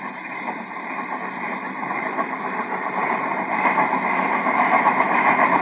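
Steam train running, a steady noisy rumble that grows steadily louder as it approaches, heard through a thin old film soundtrack.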